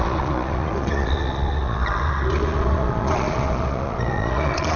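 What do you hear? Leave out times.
Badminton rally.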